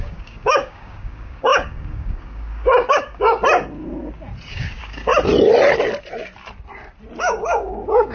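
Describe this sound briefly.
Dogs barking repeatedly, about a dozen short barks at irregular intervals, some close together in pairs.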